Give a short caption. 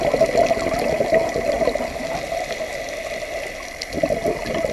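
A scuba diver's regulator heard underwater: four long rushes of exhaled bubbles, with quieter inhalation pauses between them.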